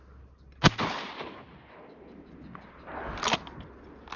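A single close, loud shotgun blast about half a second in, ringing out across the water, followed by two softer rushes of noise.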